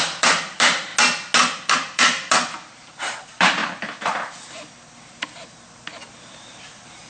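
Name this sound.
hammer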